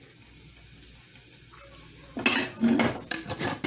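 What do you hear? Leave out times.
A steady hiss from a stainless pot of water heating on an electric coil burner set to high.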